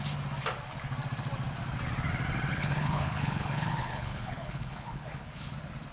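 Motorcycle engine running close by with a steady low note, growing louder through the middle and easing again near the end. A single sharp click comes just under a second in.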